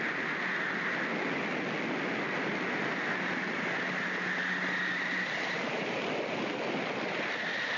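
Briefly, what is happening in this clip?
Motorboats running at speed side by side, with water rushing along the hulls and wind buffeting the microphone.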